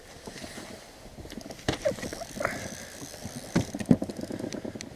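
Knocks and rubbing from a person shifting about in an inflatable rubber boat: a few sharp knocks, the loudest two about four seconds in.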